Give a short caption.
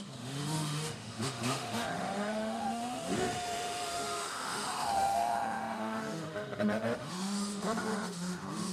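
Several motocross dirt bikes racing, their engines revving up and down, the pitch rising and falling again and again with the throttle.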